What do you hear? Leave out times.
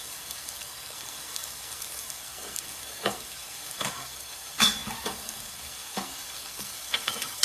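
Tilapia fillets and chopped peppers sizzling in a frying pan, a steady hiss. Scattered sharp clicks and knocks break in.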